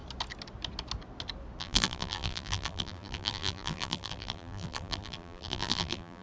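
Typing on a computer keyboard: a quick, irregular run of key clicks that stops shortly before the end.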